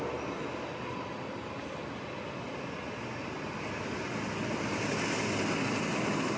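Sounder commuter train of bilevel coaches moving off along the tracks: a steady rumble of wheels on rail that dips slightly, then swells again with added hiss over the last few seconds.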